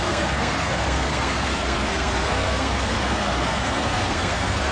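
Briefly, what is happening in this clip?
Small waterfall splashing over rocks into a stream.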